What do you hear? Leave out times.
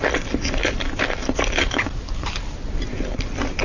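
Close-miked chewing and wet mouth sounds of someone eating forkfuls of soft pancake with whipped cream: a steady run of smacks and clicks, now and then the scrape of a fork.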